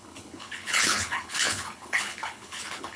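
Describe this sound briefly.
Pit bull eating raw food close to a microphone: irregular wet smacks, licks and crunches of chewing, in uneven bursts.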